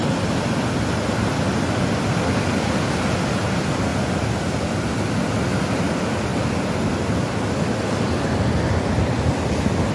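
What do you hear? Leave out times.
Ocean surf breaking and washing up a sandy, rocky shore, a steady rush of waves.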